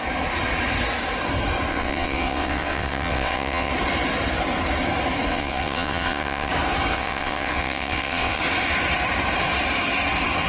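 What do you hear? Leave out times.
Airliner engines running loud and steady, slowly growing louder, with a faint steady whine and gently sliding tones within the roar.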